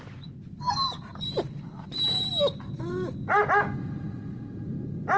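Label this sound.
dog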